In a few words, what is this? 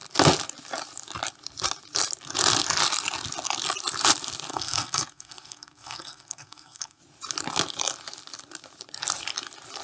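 plastic bag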